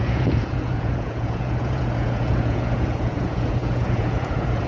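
Steady low machinery drone: a constant low hum under a wash of noise, unchanging throughout.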